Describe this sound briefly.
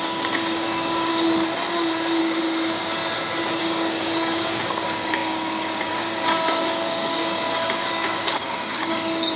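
IHI mini excavator's diesel engine running steadily, its pitch shifting a little as the hydraulics take load, with irregular clatter and knocks from the bucket and dozer blade scraping through earth and stones.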